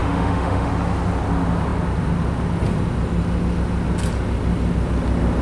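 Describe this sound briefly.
Mack garbage truck's diesel engine running steadily at low speed.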